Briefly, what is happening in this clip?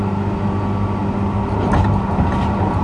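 JR 201 series chopper-controlled electric train running between stations, heard from inside the car: a steady rumble with a constant electrical hum, and a few brief clicks.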